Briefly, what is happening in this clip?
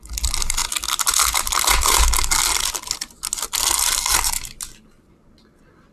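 Foil wrapper of a hockey card pack torn open and crinkled by hand, in two spells of crackling.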